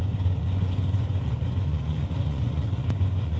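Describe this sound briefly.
Fox-body Ford Mustang outlaw drag radial race car's engine running with a steady low drone at the starting line.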